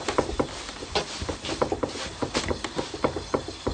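A fitted bed sheet rustling and crackling with many short, irregular sounds as hands gather, pull and knot it around a stuffed dog bed.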